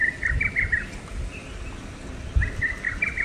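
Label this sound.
bird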